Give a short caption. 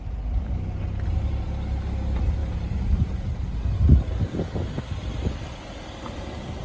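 Opel Astra's three-cylinder engine running at low speed as the car moves off and drives slowly.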